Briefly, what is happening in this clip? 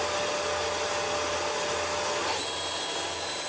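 Panhans sliding-table panel saw switched on.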